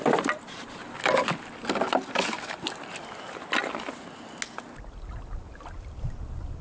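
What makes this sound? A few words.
water splashing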